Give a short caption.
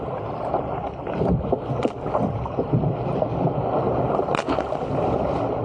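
Water rushing and splashing against the hull of a Stealth 475 fishing surfski paddled at speed through chop.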